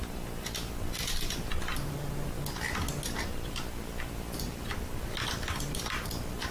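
Computer keyboard and mouse clicks, a few scattered keystrokes in small groups every second or two, over a faint low hum.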